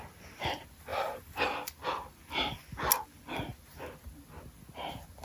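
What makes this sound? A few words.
breathing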